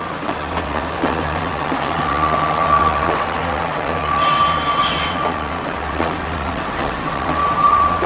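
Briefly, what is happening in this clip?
Class S14A diesel multiple-unit train rolling slowly past on departure: wheels squealing in short, thin, high tones off and on, clicking over rail joints, over a steady low drone.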